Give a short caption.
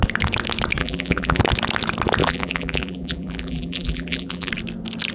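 Crinkling and crackling of a present's wrapping being torn open and handled.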